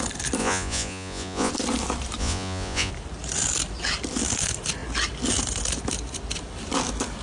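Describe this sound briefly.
Snap-off utility knife blade shaving a hard bar of soap held in the hand: crisp scraping cuts in runs of quick strokes with short pauses between them.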